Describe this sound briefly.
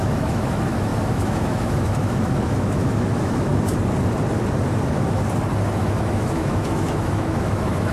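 Airliner cabin noise: the steady drone of the jet engines and airflow with a low hum underneath.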